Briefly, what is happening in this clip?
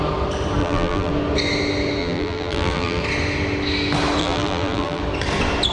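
Badminton rackets striking a shuttlecock at irregular intervals during rallies, with short high squeaks of court shoes on the floor and a steady hum in a large echoing hall.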